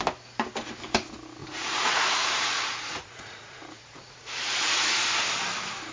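Plastic snake tubs sliding on the melamine shelves of a ball python rack: one slides in, then another slides out, each a hissing scrape of about a second. Light clicks and knocks of lids and handles come between and around the slides.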